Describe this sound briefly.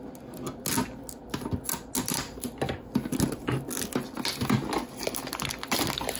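Plastic wrapping being torn and crinkled off a trading-card collector's tin.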